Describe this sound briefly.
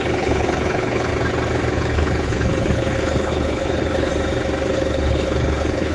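Forklift engine running steadily.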